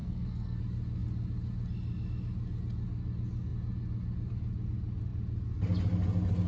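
Chevrolet pickup truck running, heard from inside the cab as a steady low rumble while driving. About five and a half seconds in it becomes a louder, steadier engine hum heard from outside the truck, by the tailgate.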